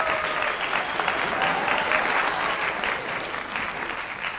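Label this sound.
applause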